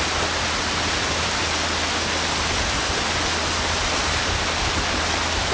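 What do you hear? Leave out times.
Motorboat running fast on a river: a steady, loud rush of wind and water spray, with a low steady drone from the boat's motor underneath.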